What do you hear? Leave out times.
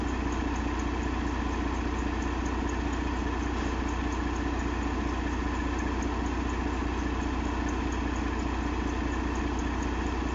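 2012 Detroit DD13 inline-six diesel engine idling steadily.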